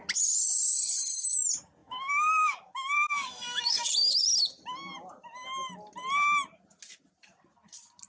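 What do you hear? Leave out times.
Infant long-tailed macaque screaming and crying: runs of short, rising-and-falling squeals broken by a few long, shrill screams. This is the distress calling of a baby left by its mother.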